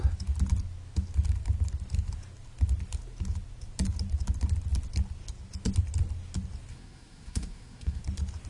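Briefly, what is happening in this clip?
Typing on a computer keyboard.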